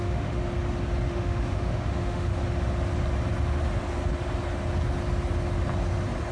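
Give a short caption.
Vehicle engines running.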